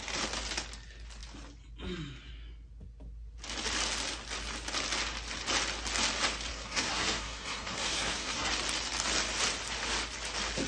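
Packaging wrap being pulled off the cart's main piece, crinkling and tearing, with a short lull about one and a half seconds in.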